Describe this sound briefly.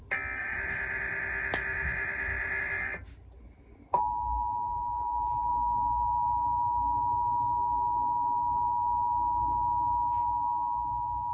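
Emergency Alert System broadcast played from a television. Two short bursts of buzzy, screeching SAME header data come first.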